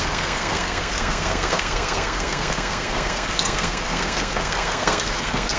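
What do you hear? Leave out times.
Steady rain falling, an even hiss dotted with sharp taps of single drops.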